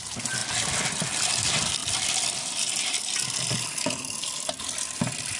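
Tap water gushing into a metal basin of beans while a hand stirs them, washing the beans, with a few short clicks in the second half.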